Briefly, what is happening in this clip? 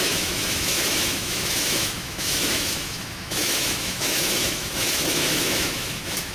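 Dry leaf litter and twigs crunching and rustling in irregular bursts, with sharp snaps among them, as a person moves and works on the forest floor.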